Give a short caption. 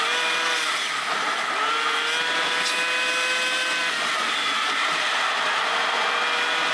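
Car engine heard from inside the cabin, sped up with the time-lapse footage so that it sounds like a high-pitched motor whine. Its pitch rises and falls over and over as the car accelerates, shifts and slows.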